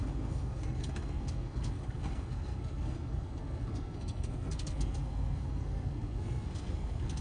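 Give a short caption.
Semi truck's diesel engine and road noise droning steadily inside the cab while cruising on the highway.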